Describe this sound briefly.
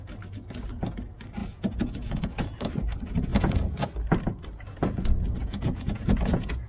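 Gloved hands handling a car's wiring harness and plastic electrical connector.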